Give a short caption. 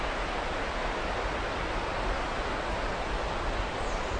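Steady rushing outdoor ambient noise.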